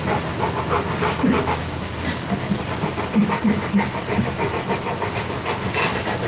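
Rottweiler panting in short, rhythmic breaths, about three a second at its clearest.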